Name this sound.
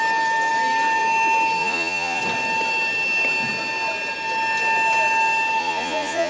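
siren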